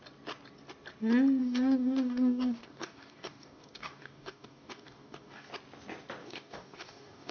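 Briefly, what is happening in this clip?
Close-miked chewing and lip-smacking of braised kimchi eaten by hand: many small wet clicks.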